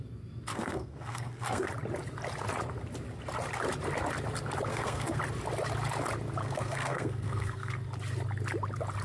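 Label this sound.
water splashing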